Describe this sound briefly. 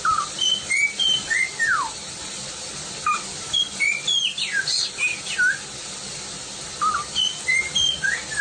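White-bellied caique whistling a repeated phrase of short chirped notes and falling slurred whistles.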